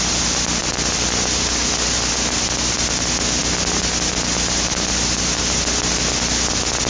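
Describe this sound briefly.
Steady hiss and low electrical hum from a dubbed videotape, with scattered faint clicks and crackles. No other sound stands out.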